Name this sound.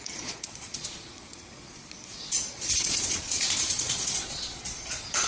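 dog claws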